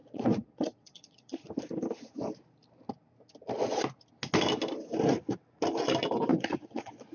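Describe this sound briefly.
Cardboard jersey boxes being handled and opened by hand: boxes scraping and rubbing against each other, with several sharp knocks.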